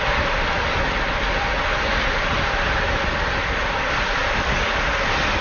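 Steady wind rush over the microphone and road noise from a racing bicycle riding at speed, with a steady hum running under it.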